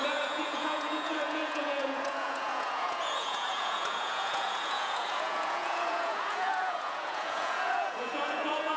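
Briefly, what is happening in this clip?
Spectators cheering and shouting for the swimmers during a backstroke race, a dense crowd of voices in a reverberant indoor pool hall.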